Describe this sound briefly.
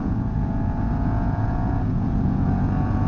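KTM Super Duke's V-twin engine accelerating through the gears. The pitch climbs and drops back at each of four upshifts, and it rises more slowly in the higher gears. It is short-shifted because the engine makes its power low in the revs.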